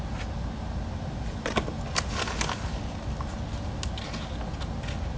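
Scattered clicks and rustles of objects being handled on a workbench, with a short flurry of them about one and a half to two and a half seconds in, over a steady low hum.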